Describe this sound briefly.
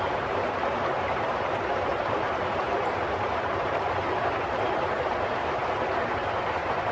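Steady sound of running water, an even noise with no breaks or changes in level.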